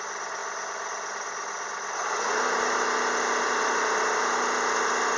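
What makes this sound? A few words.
excavator engine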